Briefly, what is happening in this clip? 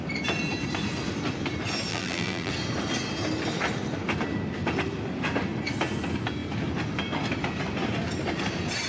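Freight train of open-top cars rolling steadily past: a continuous rumble of steel wheels on rail, with rhythmic clickety-clack over the rail joints and a few brief high wheel squeals.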